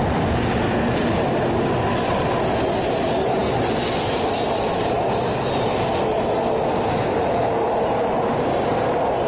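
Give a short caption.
An N700-series Shinkansen train running past close by.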